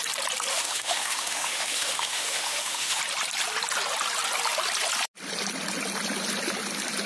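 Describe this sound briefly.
Irrigation water gushing out of a concrete pipe outlet into a muddy field channel, a steady rushing splash, during the first watering of a young wheat crop.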